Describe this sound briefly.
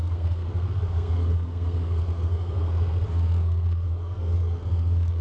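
De Havilland Canada Dash 8 Q400 turboprop heard from inside the cabin in flight. Its Pratt & Whitney PW150A engines and propellers make a loud, steady low drone with a fainter hum above it.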